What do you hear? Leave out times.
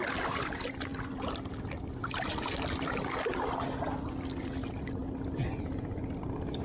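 Shallow seawater sloshing and lapping around a wader's legs close to the microphone, louder in uneven surges as he moves through the water. A faint steady hum runs underneath.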